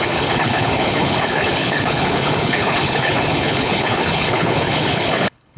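A train running on the rails, a steady dense rumble and rattle that starts suddenly and cuts off suddenly about six seconds later.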